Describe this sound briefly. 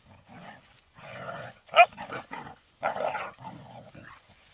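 Rhodesian Ridgeback puppies barking and growling at each other as they play-fight, in repeated short outbursts.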